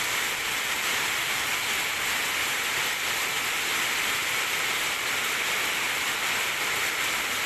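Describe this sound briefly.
Heavy rain falling on a sheet-metal roof and the wet street: a loud, steady hiss.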